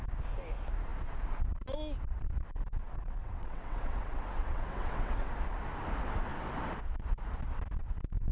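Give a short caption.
Strong wind rumbling on the microphone over the drone of an approaching Airbus A380's four jet engines, with people talking at intervals.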